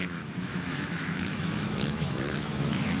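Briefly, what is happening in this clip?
Motocross dirt bikes racing on the track, their engines revving up and down as the riders work the throttle and shift, with several engine notes overlapping.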